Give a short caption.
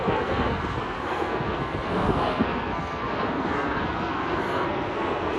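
Boeing 737 jet airliner on low final approach.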